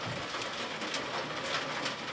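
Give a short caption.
Heavy downpour: a steady rain hiss thick with the patter of drops hitting nearby surfaces.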